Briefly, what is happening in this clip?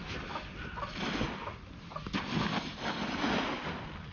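Rake dragged through a layer of drying unhusked rice on a tarp: a dry rustling and scraping that comes in irregular strokes as the grain is turned over.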